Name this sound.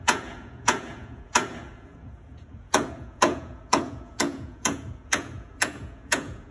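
ratchet wrench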